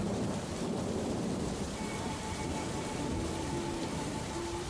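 Steady rain-and-thunder noise: an even hiss over a low rumble, with a few faint held tones coming in about two seconds in.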